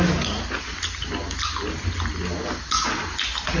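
A man chewing a mouthful of boiled hand-pulled mutton, with faint wet mouth sounds and a few small clicks.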